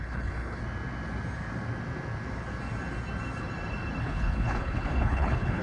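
Rapid-transit train running: a steady rumble with a thin, steady high whine, growing a little louder toward the end.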